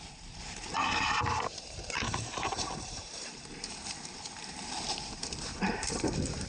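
Dry leaves and twigs crunching and rustling in irregular bursts as a person crawls on hands and knees through dry brush, loudest about a second in.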